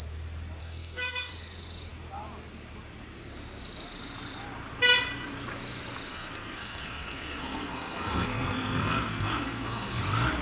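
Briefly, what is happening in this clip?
Insects chirring steadily and high-pitched.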